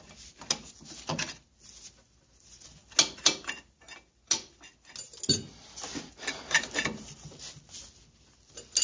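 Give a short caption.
Steel pipe wrench clinking and knocking against the outboard gearcase's driveshaft and housing as it is fitted, taken off and set back on: irregular metallic clanks.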